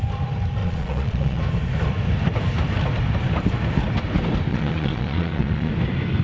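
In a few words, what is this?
steam train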